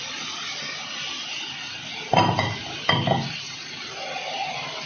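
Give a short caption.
Steady hiss from a pan of olive oil heating on a gas stove.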